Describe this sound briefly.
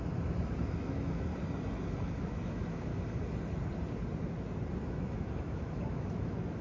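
An airplane's engine running with a steady low drone, the plane not yet taking off, with a faint thin whine above it.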